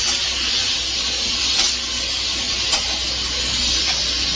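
Tomatoes, onions and green chillies sizzling in hot oil in a wok, a steady hiss, with a few light clicks and scrapes of a metal slotted spatula against the pan as the mixture is stirred.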